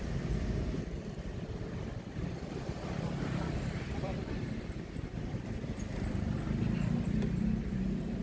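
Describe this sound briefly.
Steady low engine and road noise from a moving car, with motorcycles and scooters running close alongside.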